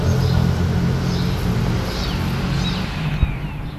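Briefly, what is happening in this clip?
Outdoor ambience.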